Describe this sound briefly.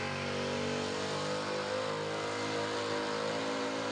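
Lifted 1971 Ford pickup's engine running hard under load while dragging a weight-transfer pulling sled.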